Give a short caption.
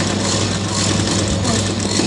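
Sewing machine running as it stitches a seam.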